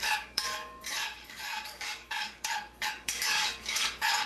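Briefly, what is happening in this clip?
A metal spoon stirring and scraping dry-roasting ground acorns around a cast-iron pan, in quick repeated strokes with a ringing metal tone.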